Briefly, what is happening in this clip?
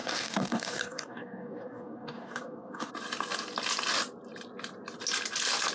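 A yellow padded mailer being torn open and its packaging crinkled by hand.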